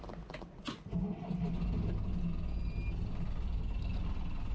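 A sailboat's engine being started: a few knocks, then the engine catches about a second in and settles into a steady run.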